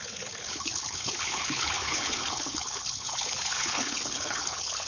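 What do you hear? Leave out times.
Running water pouring from a pipe into a metal pot while hands rinse and rub greens in it, splashing.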